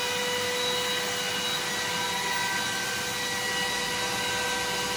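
Glowforge Pro laser cutter running an engraving job: a steady whir of its fans with a steady high whine over it.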